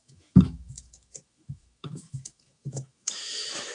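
A series of short soft clicks and knocks, the loudest a low thump about half a second in. A soft hiss, a breath in, comes near the end.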